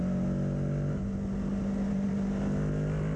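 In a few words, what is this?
motorcycle engine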